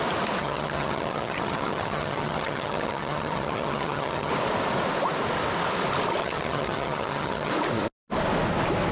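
Shallow mountain trout stream rushing and burbling over rocks, with a few faint clicks over the water noise. The sound cuts out for an instant near the end and comes back slightly louder.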